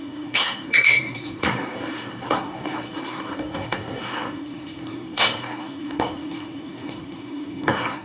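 Metal spoon clinking and scraping against a steel cooking pot as sambar is stirred: a handful of sharp strikes, some with a brief metallic ring, the loudest about five seconds in, over a steady low hum.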